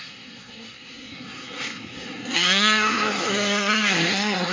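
Motocross bikes racing past close by, engines revving up and down with the throttle. The engine sound jumps much louder about two and a half seconds in.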